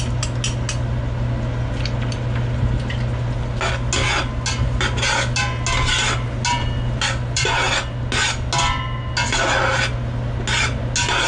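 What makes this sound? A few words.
stirring spoon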